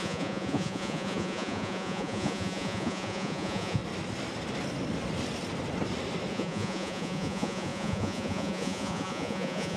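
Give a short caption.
Freight train of railway tank wagons rolling slowly past close by, with a steady rumble and clatter of steel wheels over the rails.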